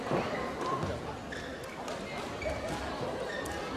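A badminton rally in a large hall: several sharp hits of rackets on the shuttlecock, with footfalls on the court and voices in the background.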